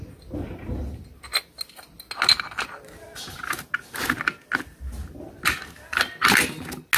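Motorcycle drum-brake shoes and their coiled return springs being worked onto the brake panel by hand: irregular metallic clicks, clinks and short scrapes, the loudest ones coming in the last two seconds.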